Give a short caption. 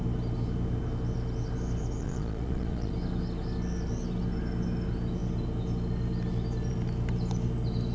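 Birds chirping and calling in short high notes and quick series throughout, over a steady low hum.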